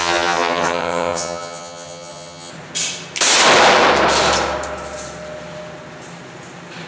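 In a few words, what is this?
gunshot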